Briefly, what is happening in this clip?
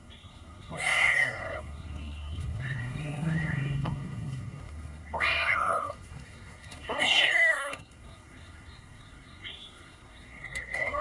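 Kittens meowing over and over, about ten short high-pitched meows that each rise and fall in pitch.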